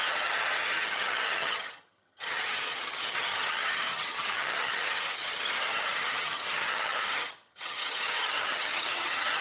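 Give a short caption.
Motors and gearboxes of a remote-control tracked vehicle whirring while its segmented tracks clatter.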